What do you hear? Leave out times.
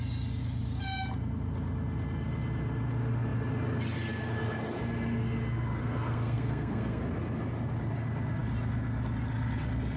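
Two-section 2TE10L diesel locomotive working hard up a steep grade, its two-stroke 10D100 diesels running loud and steady under full load.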